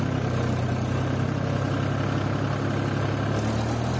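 Tractor's diesel engine running steadily under way, heard close up from the driver's seat.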